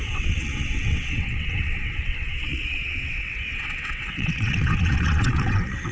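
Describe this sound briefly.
Scuba diver breathing underwater through a regulator.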